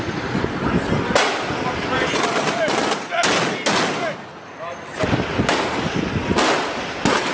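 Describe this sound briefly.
Repeated gunfire from shipboard guns, single shots and quick strings of shots at irregular intervals.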